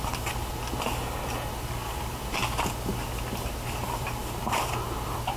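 Hands rubbing dry cure into a pork loin on aluminium foil: faint rustling with a few short crinkles of the foil, over a steady low hum.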